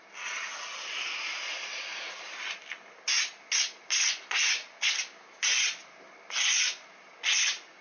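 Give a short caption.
A freshly sharpened kitchen cleaver slicing through sheets of paper in many short, crisp swishes. A run of about a dozen quick cuts comes first.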